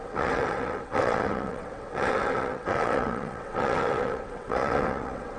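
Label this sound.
breathing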